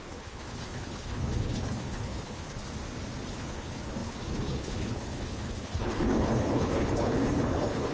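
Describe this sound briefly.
Thunderstorm.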